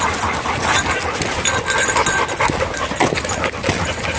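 Dogs panting close by, with footsteps crunching on a dirt trail and a single sharp knock a little over three seconds in.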